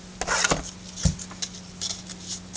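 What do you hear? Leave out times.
Trading cards being handled and slipped in clear plastic sleeves: light rustling and small clicks.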